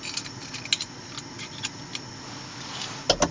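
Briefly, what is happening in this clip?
Small metal camping gear being handled inside a car: scattered clicks and clinks as items are clipped onto and taken from fabric organizer pouches.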